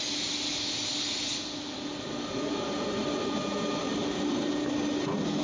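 UPVC corner (V) welding machine running while the profile ends melt against its heated plate: a steady hiss over a hum. The hiss drops away suddenly about a second in, and a few sharp clicks and knocks come near the end.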